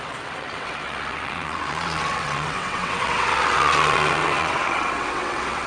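Close passing traffic. A city bus's engine runs as it pulls past, with steps in pitch, and a car passing close swells the engine and tyre noise to its loudest about three and a half seconds in before it fades.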